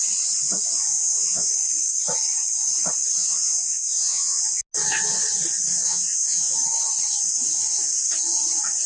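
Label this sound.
angle grinder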